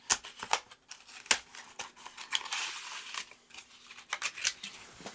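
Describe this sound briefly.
Cardboard phone-case box and its plastic tray being opened and handled: a series of sharp clicks and snaps.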